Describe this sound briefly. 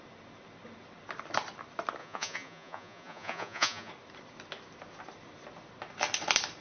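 Plastic microwave steam-cooking pouch crinkling and crackling as it is handled.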